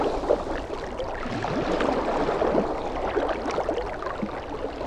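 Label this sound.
rushing noise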